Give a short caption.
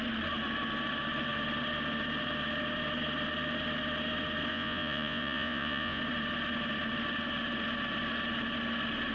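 Honda CB750 four-cylinder motorcycle engine running at low road speed, heard from the bike itself over a steady rushing noise.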